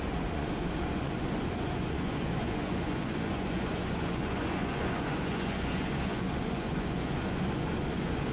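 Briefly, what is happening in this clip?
Automatic car wash heard from inside the car: a steady rushing of water spray and wash machinery over the car body, with a low rumble underneath.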